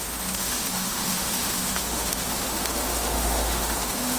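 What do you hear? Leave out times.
Egg-and-cabbage toast patties topped with shredded ham frying on an oiled flat-top griddle: a steady sizzle.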